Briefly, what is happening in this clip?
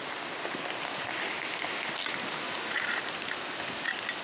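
Chicken pakoras deep-frying in a wide pan of hot oil: a steady sizzling crackle with scattered small pops.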